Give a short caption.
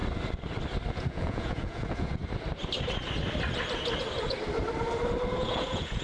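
Go-kart motor heard from the driver's helmet as the kart laps a track, with a steady whine that rises and falls in pitch as it speeds up and slows for corners. Heavy rumble from wind and vibration lies under it, with an occasional knock.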